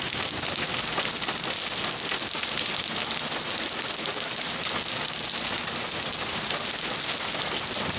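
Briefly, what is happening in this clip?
Heavy rain pouring down steadily in a dense hiss.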